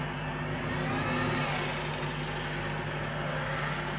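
Steady low hum over background noise, with a faint wavering sound rising and falling about one to two seconds in.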